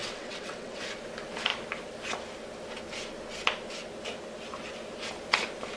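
A sheet of paper rustling and crinkling as it is folded by hand into an origami boat, with a few sharper crackles about two seconds apart.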